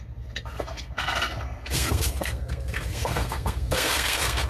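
Gear being handled and shifted about: scattered knocks and rustling, with a louder scraping rustle near the end, over a steady low hum.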